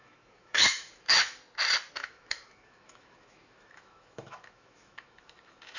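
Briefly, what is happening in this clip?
Metal rods clacking against hard 3D-printed plastic parts as they are handled and pushed through.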